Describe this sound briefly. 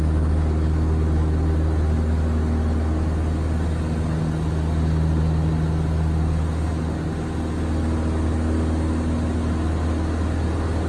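Single-engine piston light aircraft's engine and propeller running at a steady power setting, heard from inside the cockpit as a constant deep drone.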